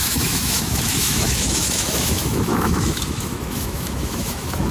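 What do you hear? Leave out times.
Wind buffeting the microphone: a low rumble that rises and falls in gusts.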